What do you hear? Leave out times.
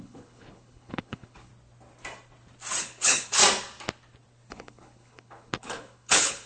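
DeWalt cordless drill with a six-inch extension and long Phillips bit driving screws into wooden bed slats, in short repeated bursts with brief pauses between screws.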